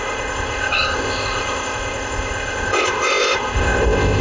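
Car horn honking twice about three seconds in, a short toot then a longer one, over a steady low rumble, followed by a swelling whoosh near the end.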